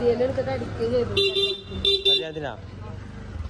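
A vehicle horn beeps twice in quick succession, a little past a second in, each beep short and steady in pitch. Voices of people talking in the street come before it.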